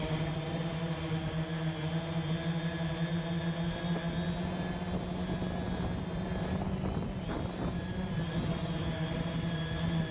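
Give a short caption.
Y6 multirotor drone's six brushless motors and propellers whining steadily in flight.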